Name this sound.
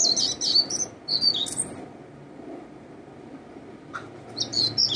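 starling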